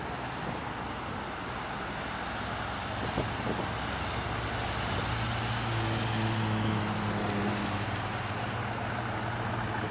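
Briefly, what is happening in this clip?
A steady procession of Chevrolet Corvettes driving past one after another, with tyre and traffic noise.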